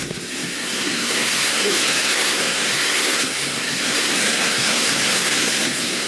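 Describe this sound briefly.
Heavy thunderstorm downpour with strong gusting wind.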